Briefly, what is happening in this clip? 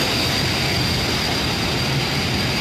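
Train of vintage passenger coaches hauled by a steam locomotive rolling past slowly as it arrives at its terminus, the wheels rumbling on the rails.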